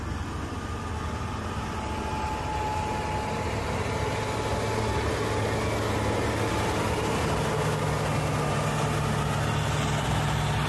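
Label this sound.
motor grader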